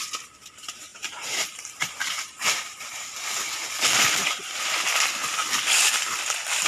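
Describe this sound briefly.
A Stihl 070 two-stroke chainsaw running steadily.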